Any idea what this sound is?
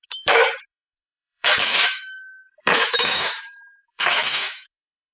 Sound effects > Objects / House appliances
Forks or knives being placed on a table. Recorded with Zoom H6 and SGH-6 Shotgun mic capsule.